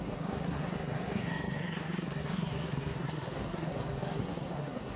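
A steady, low engine-like drone with a fast flutter, easing off slightly in the second half.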